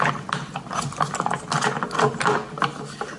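Key working the lock of a motorcycle's locking fuel cap and the cap being undone and lifted out of the filler neck: a run of small, irregular mechanical clicks and rattles, the sharpest about two and a half seconds in, dying away near the end.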